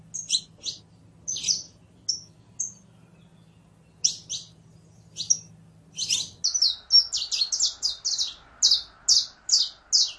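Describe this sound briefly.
Saffron finch (Sicalis flaveola) singing: fast runs of short, high chipping notes.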